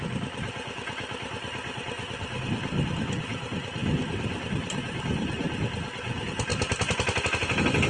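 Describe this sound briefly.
Diesel power tiller engine running steadily under load as the machine churns through a flooded paddy field, its note swelling unevenly now and then.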